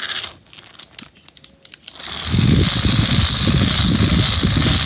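Small handheld wind-up fan spinning on its unwinding spring: a loud rushing whirr that starts about two seconds in, with the blades pushing air close by.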